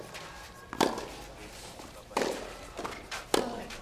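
Tennis rally: a ball struck back and forth by rackets, four sharp hits a little over a second apart.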